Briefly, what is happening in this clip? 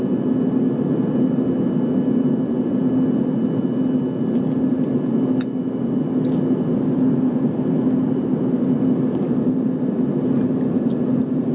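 Steady loud drone inside a jet airliner's cabin during the climb after takeoff: engine and airflow noise, with a thin, steady high whine over it.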